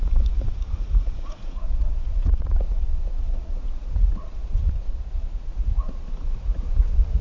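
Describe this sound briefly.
Wind buffeting the camera microphone: a loud, uneven low rumble that rises and falls throughout.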